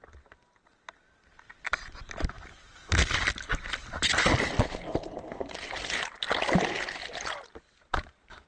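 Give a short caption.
Seawater splashing and sloshing close to the microphone.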